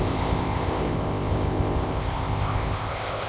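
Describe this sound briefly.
Ocean surf breaking and washing up the sand, an even rushing noise over a steady low rumble.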